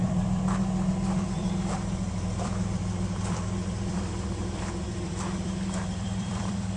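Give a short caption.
1989 Pontiac Turbo Trans Am's turbocharged 3.8-litre V6 idling steadily through the stock exhaust with the catalytic converter removed.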